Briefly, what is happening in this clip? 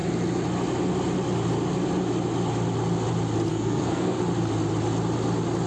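Loud, steady engine-like drone of heavy machinery.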